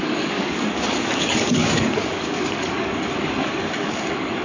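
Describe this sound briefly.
Electric table fan running with a steady whooshing hiss.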